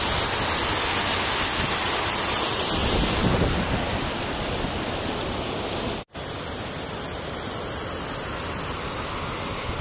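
Steady rush of fast-flowing water cascading over rocks. It cuts out for an instant about six seconds in and comes back slightly quieter.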